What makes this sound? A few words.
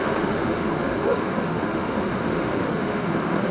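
propane torch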